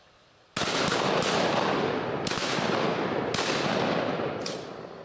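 A ragged volley of shotgun shots, about six sharp reports at uneven intervals, starts suddenly about half a second in. The reports run together in a dense rush of blast noise and echo that fades out over the last second or so.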